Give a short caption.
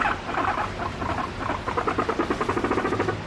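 Abyssinian guinea pig purring while its head is stroked.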